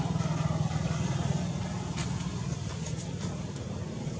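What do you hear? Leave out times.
Passing road traffic.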